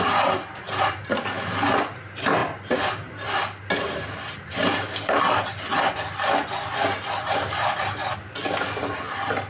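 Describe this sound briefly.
Dry, toasted vermicelli being stirred and scraped around an aluminium cooking pot with a utensil, in a continuous, irregular run of rubbing, scraping strokes.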